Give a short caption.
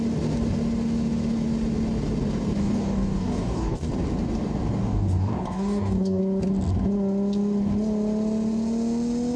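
Nissan 350Z's 3.5-litre V6 engine pulling along the track, heard inside the cabin. Its note holds fairly steady for a long stretch.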